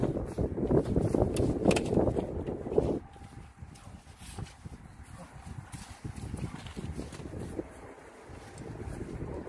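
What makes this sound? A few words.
wind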